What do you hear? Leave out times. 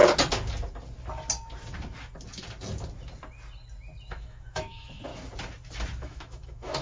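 Scattered knocks and clatter of motorcycle track gear being handled and fixed to the wall L-track inside a cargo van.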